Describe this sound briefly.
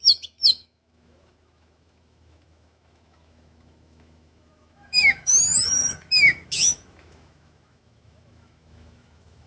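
Orange-headed thrush singing.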